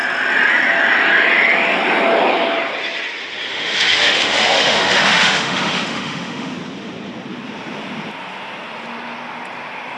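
Eurofighter Typhoon's twin EJ200 jet engines whining and roaring as it lands, with a loud rushing surge about four seconds in that then dies down to a steadier, quieter jet noise.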